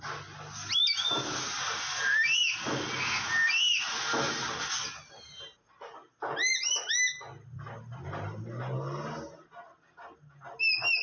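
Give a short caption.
Lory (nuri) parrot giving loud, sharp screeching calls, each a quick rising-and-falling squawk.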